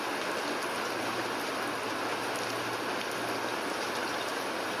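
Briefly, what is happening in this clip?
Steady rain falling on a concrete courtyard and garden, an even hiss of dense drops that neither builds nor eases.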